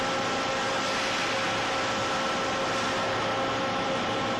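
Gray 550F CNC floor-type horizontal boring mill running, a loud steady mechanical drone with several steady whining tones over it and a low hum underneath.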